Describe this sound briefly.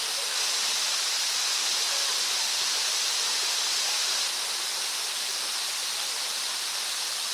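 Waterfall, water falling in two streams down a tall rock face into the pool below: a loud, steady, even rush with a strong hiss and no breaks.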